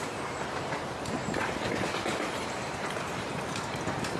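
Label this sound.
animal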